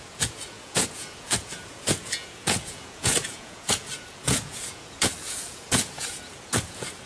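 Long-handled spade chopping down into the dirt at the edge of a dug hole to trim it wider: a steady run of about a dozen sharp chops, roughly three every two seconds.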